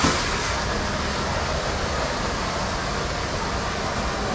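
Steady background rumble and hiss, with one short click about a quarter of a second in.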